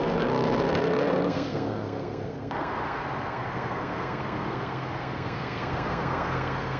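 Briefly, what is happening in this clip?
Modified Subaru Impreza's flat-four engine driving past, its note rising and falling as it goes by; the owner's tuning gives it a strong sound.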